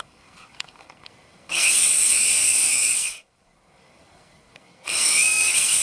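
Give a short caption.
Small electric motors and gears of a LEGO model car whining, running in spurts.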